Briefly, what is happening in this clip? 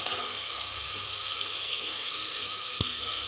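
Chopped tomatoes and onions sizzling in hot sesame oil in a pressure cooker pot, stirred with a steel ladle, as a steady hiss.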